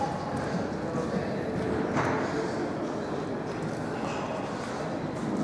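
Showroom background: other people's voices talking in the distance over steady room noise, with footsteps on a hard floor.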